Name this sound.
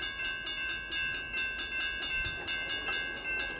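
train horn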